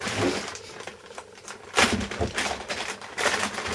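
Plastic wrapping crinkling and rustling in irregular bursts as it is handled and pulled off a boxed part by hand.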